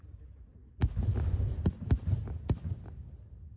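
Fireworks going off: a sharp bang about a second in, then several more sharp cracks over the next two seconds over a low rumble that fades away.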